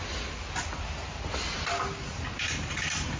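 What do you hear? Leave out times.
Scattered light clicks and clinks of hand tools and metal parts being handled while an aftermarket exhaust is fitted, irregular rather than in a rhythm.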